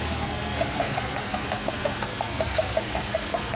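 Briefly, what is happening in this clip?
Steady rushing of a waterfall.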